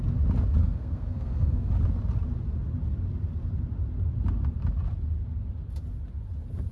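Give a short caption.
Cabin noise of a Hyundai HB20 1.6 automatic driving on wet streets: a steady low road rumble, with a few short knocks from a loose child seat rattling in the back.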